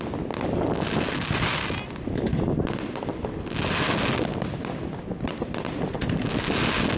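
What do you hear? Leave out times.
Aerial firework shells bursting in a display: many sharp bangs in quick succession.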